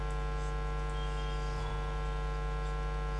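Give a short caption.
Steady electrical mains hum: a constant low drone with many evenly spaced overtones that does not change.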